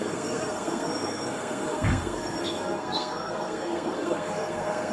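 Small white puppy growling without a break over its toy, a rough rumbling growl, with a low thump about one and a half seconds in and a few short high squeaks.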